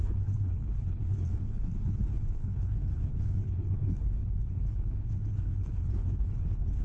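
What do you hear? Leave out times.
Tram running along the track, heard from inside the driver's cab: a steady low rumble.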